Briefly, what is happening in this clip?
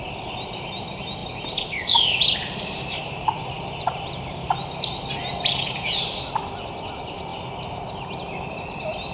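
Eastern wild turkey gobbling in rapid runs of notes, with songbirds chirping and whistling around it.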